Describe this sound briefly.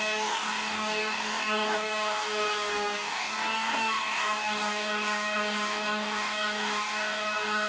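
Corded electric palm sander running steadily while sanding a wooden canvas frame: a constant, even-pitched motor whine over the scratch of the pad on the wood.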